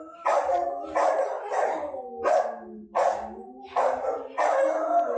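Rottweilers barking and howling together: a sudden pitched bark-howl about every two-thirds of a second, overlapping one another, with a longer drawn-out low howl running under them in the middle.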